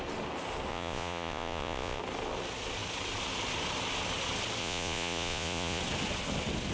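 Helicopter hovering low overhead, its rotor and engine noise a loud, steady rush that grows brighter and hissier about two and a half seconds in.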